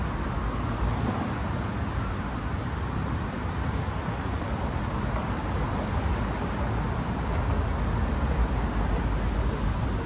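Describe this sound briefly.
Steady road traffic noise: a continuous rumble of passing cars, heaviest in the low end.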